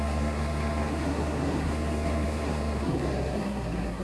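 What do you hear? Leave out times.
Diesel engine of a telehandler running steadily with a deep hum.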